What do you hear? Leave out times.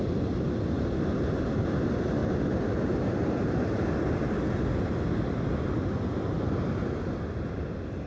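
Ocean surf breaking on a sandy beach, swelling and easing as each wave comes in, with wind on the microphone.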